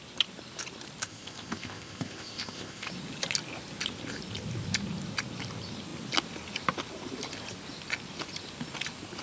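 People chewing and eating curry rice and green onion kimchi close to the microphone, with many short irregular clicks and smacks. A low rumble rises around the middle.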